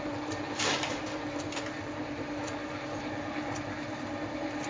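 Felt-tip marker scratching as it traces around the spokes of an aluminium wheel casting pressed against MDF, with one louder scrape about a second in and a few light clicks, over a steady machine hum.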